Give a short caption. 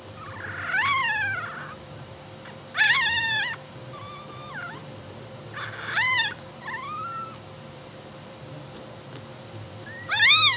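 Newborn English bulldog puppies squeaking and mewling in their sleep. There is a string of about fifteen short, high calls that rise and fall in pitch, some in quick pairs, over a steady low hum.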